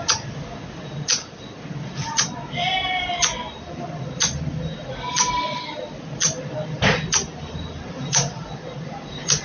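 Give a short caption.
Vocal mimicry of a clock ticking.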